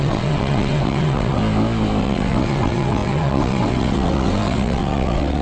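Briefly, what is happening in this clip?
Missile 250cc motorcycle engine running under way, its pitch wavering.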